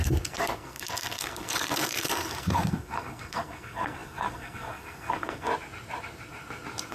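Great Pyrenees dogs panting quietly in uneven bursts of breath.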